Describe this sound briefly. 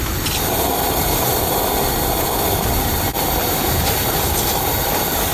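Butane canister lantern being lit with a torch lighter.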